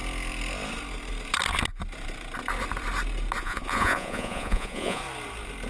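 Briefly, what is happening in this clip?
Dirt bike engine revving up and down as it is ridden over rough single track, with repeated sharp knocks and clatter as the bike bounces over the trail.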